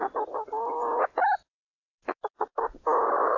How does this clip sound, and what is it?
Chicken Cluck Soft
A chicken softly clucking as it inspects the audio recorder.
chicken, cluck, clucking, farm, hen